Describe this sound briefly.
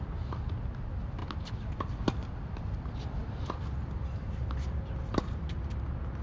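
Tennis balls struck by racquets and bouncing on a hard court in a rally.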